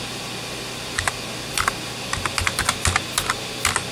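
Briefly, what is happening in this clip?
Typing on a computer keyboard.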